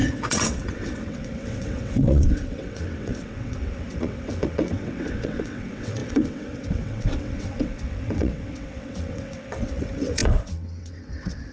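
Scattered clicks, knocks and rattles of hands and a hand tool working at a rubber hose and a zip tie under a car's underbody, with a dull thump about two seconds in and a sharp click about ten seconds in.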